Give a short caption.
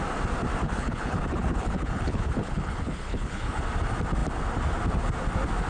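Steady road noise of a car being driven, heard from inside the car: engine and tyre rumble mixed with wind.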